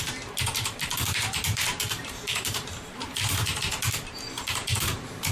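Typing on a computer keyboard: quick, irregular keystroke clicks in short runs with brief pauses between them.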